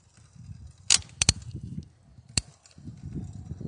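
Bicycle rolling along a paved trail: a low rumble with sharp clicks and knocks about a second in, twice in quick succession around one and a half seconds, and once more near two and a half seconds.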